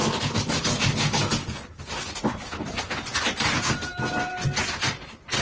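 Plastic courier mailer bag being slit with a small blade and ripped open by hand: crinkling and tearing plastic in quick irregular bursts, pausing for a moment about one and a half seconds in, then tearing again.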